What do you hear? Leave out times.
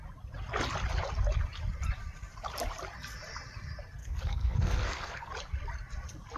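Sea water sloshing and splashing around a camera carried by a swimmer, in irregular surges over a steady low rumble of water moving against the microphone.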